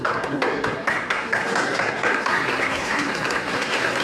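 Audience applauding, clapping together in an even rhythm of about four claps a second.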